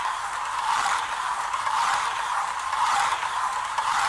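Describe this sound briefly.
A TCR slot car running laps on its plastic track.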